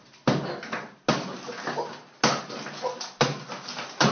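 Hammer blows against a tiled wall as it is being broken up: five heavy strikes about a second apart, each with a short ringing tail.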